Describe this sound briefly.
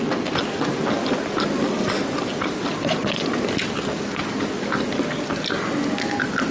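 Close-miked chewing of rice and vegetables eaten by hand, with many sharp, irregular mouth clicks and small crunches.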